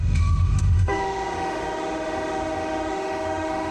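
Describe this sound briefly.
Freight train's diesel locomotive horn sounding a multi-note chord.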